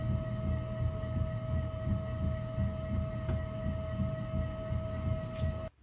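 Electric potter's wheel spinning, with a steady motor whine over a low rumble; it stops abruptly near the end.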